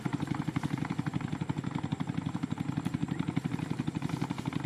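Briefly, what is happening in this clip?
A small engine running steadily, with a fast, even beat that neither rises nor falls.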